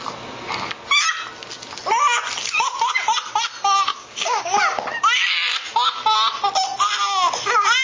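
Two infants laughing at each other: bursts of baby belly laughs and giggles with rising-and-falling pitch, coming thick and fast, then easing off near the end.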